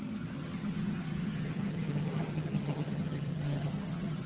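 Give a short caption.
Motor vehicle passing by.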